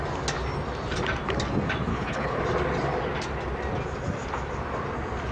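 Low, steady rumble of ships' diesel engines as tugboats move a freighter, with scattered sharp clicks and knocks over it.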